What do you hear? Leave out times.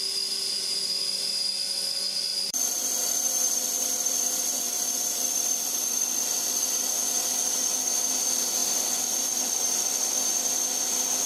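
Steady drone of polythene-sheet factory machinery running.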